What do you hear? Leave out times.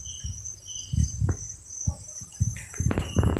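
Insects trilling in a steady, high, pulsing chorus.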